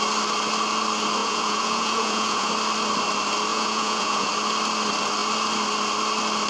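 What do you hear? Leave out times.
A few knocks.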